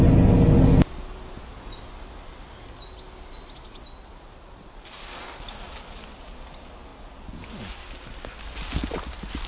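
Van engine and road rumble heard inside the cab, cut off abruptly about half a second in. After that a quiet outdoor stretch follows, with a few small birds chirping in short, high, sweeping notes. Near the end come footsteps crunching on a gravel track.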